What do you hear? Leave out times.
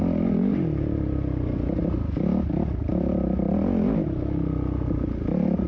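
Dirt bike engine heard up close from the bike itself, running under varying throttle so its pitch rises and falls, with knocks and rattles from the bike working over a rough rutted trail.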